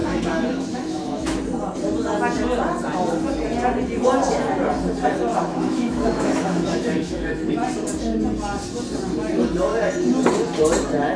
friesenstube, frohnhauser str. 387, 45144 essen